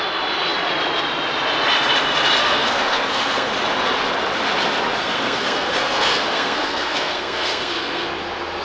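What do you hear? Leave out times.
Airbus A330-300 jetliner with Pratt & Whitney PW4168A turbofans on final approach, gear down, passing the listener. The engine noise swells as it nears, with a high whine that slowly falls in pitch.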